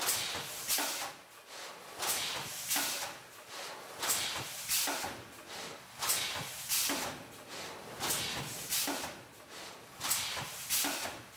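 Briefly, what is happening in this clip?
GN800 thermoforming machine cycling in production.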